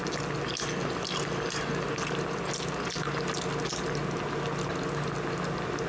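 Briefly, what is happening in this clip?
Eating sounds: quiet chewing and a scattering of short, light clicks of a metal spoon against an earthenware pot and rice bowl, over a steady low hum.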